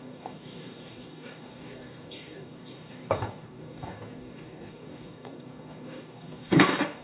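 Silicone spatula stirring and scraping a thick vegetable batter in a glass bowl, knocking against the bowl a few times, the loudest knock about seven seconds in. A steady low hum runs underneath.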